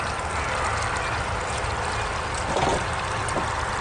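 Water pouring from a watering can onto the soil at the base of tomato plants: a steady splashing hiss over a low rumble, with a single knock about two and a half seconds in.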